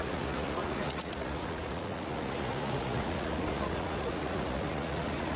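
Shallow water sloshing and splashing as a person wades and gropes with his hands in it, a steady rushing noise without pause.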